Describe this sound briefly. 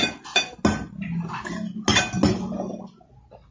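Metal spoon and fork clinking and scraping against a plate during a meal, in irregular sharp clicks.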